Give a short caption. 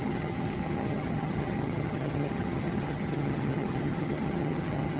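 Steady cabin roar of a Boeing 787-9 airliner on final approach: engine and airflow noise heard from inside the cabin, with a faint steady whine running through it.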